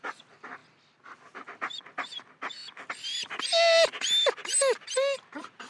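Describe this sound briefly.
German Shepherd panting rapidly, broken by short, high whines that rise and fall in pitch.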